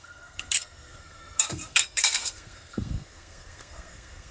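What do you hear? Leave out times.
Long-handled scraper rasping quickly back and forth on a wet concrete wall, scraping off mold.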